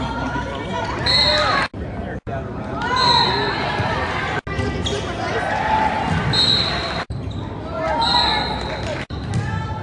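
Spectators' voices and shouts echoing around a school gymnasium during a volleyball rally, with the ball being hit and bouncing on the hardwood floor. Four short, high-pitched squeaks stand out, and the sound cuts out briefly several times.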